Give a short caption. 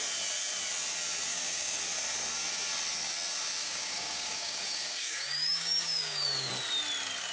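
Electric angle grinder in a cut-off stand.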